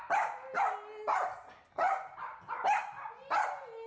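Small dog barking repeatedly, about two barks a second, with a drawn-out whine between barks twice.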